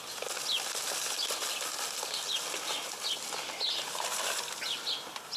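Small birds chirping again and again, over a soft hiss of dry concrete mix being poured from a bag into a fence-post hole. A single sharp knock comes about four seconds in.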